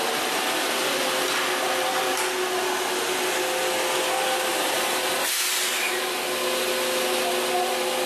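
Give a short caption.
Kobe Municipal Subway 1000-series train standing at the platform, its electrical equipment giving a steady hum and whine of several fixed tones.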